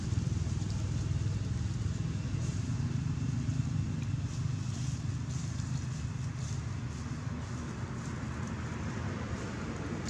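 Steady low background rumble with no clear source, broken by a few brief, faint high-pitched hisses.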